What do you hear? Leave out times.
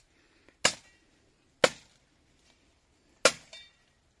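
Firewood being chopped.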